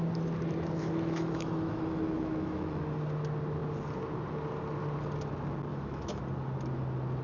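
Audi TT 1.8 quattro's turbocharged four-cylinder engine running at speed, heard from inside the cabin over steady tyre and wind noise. The engine note drops slowly lower.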